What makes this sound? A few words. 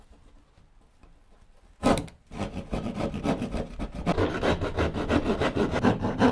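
hand saw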